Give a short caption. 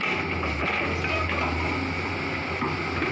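Komatsu PC200 hydraulic excavator's diesel engine running with a steady low drone, with scattered knocks and clatter as the bucket works among felled branches.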